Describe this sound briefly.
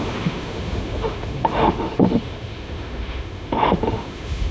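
Small wooden boat moving slowly through a shallow, weedy channel.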